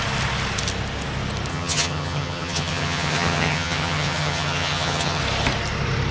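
Truck-mounted knuckle-boom tree crane's diesel engine running at a steady speed, a constant low drone. A few light clicks sound over it.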